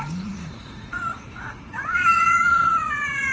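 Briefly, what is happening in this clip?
Pug whining in high-pitched cries.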